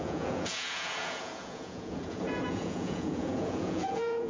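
EMD GP38 locomotive's 16-cylinder two-stroke diesel running steadily, heard from the cab. About half a second in there is a sharp burst of air hissing that fades away over about a second, typical of the air brakes being released. Near the end comes a brief horn sounding of well under a second.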